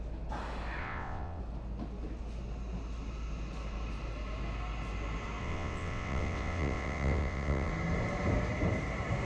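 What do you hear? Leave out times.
Seibu Shinjuku Line electric commuter train pulling out and accelerating: a motor whine climbs steadily in pitch over wheel-on-rail noise. It grows louder.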